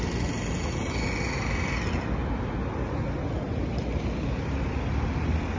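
Steady road traffic noise from cars passing on a multi-lane highway. A faint high steady whine sits under it and stops about one and a half seconds in.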